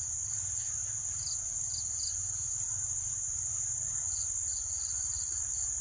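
Dusk insect chorus: a continuous high-pitched trill, with short chirps from another insect now and then, over a low steady rumble.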